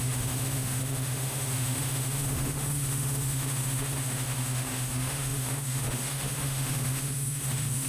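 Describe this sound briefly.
Multicopter's electric motors and 15x5.5 propellers buzzing steadily in a hover, with a thin high motor whine above; the pitch wavers slightly as the motors correct.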